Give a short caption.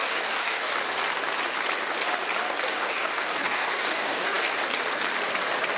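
Audience applauding steadily, a long round of clapping.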